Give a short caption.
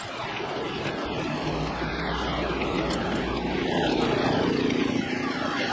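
Street traffic heard from a moving bicycle: a steady rush of traffic and rolling noise.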